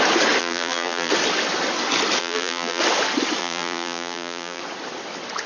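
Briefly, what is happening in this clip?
Trickling and splashing water sounds with scattered light clicks.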